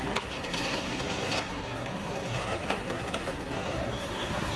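Hydraulic demolition crusher biting into a reinforced concrete slab: constant crunching and cracking of concrete with falling rubble and scraping metal, and a high steady metallic squeal starting near the end.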